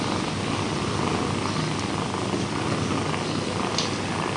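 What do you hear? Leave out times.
Cat purring steadily and faintly, with a few soft ticks over it.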